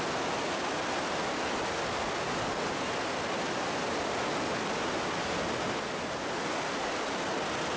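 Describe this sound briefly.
Whitewater rapids rushing: a loud, steady, even noise of churning river water.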